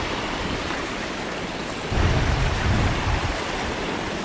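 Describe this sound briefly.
Creek water rushing steadily over a low rock ledge.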